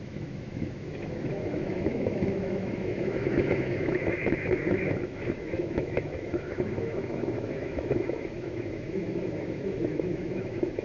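Running noise of an H0 model locomotive picked up by a camera riding on it: a steady motor hum and wheels rattling on the track, with a burst of sharp clicks over rail joints and points about three and a half to five and a half seconds in.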